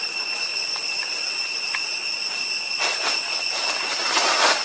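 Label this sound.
footsteps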